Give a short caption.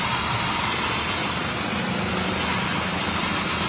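Tractor engine running steadily, driving a chaff cutter that chops grass stalks and blows them out its spout.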